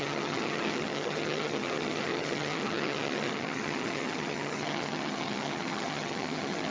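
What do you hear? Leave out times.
Rushing river rapids.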